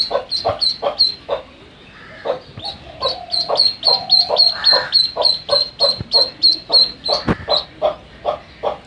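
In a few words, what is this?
duckling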